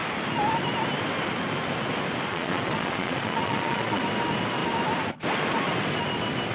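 Handheld die grinder with a round buffing stone running steadily against the rubber inner liner of a tubeless tyre: a loud hiss with a faint whine, cut off very briefly about five seconds in. It is buffing the area around a puncture hole smooth to prepare it for a mushroom plug.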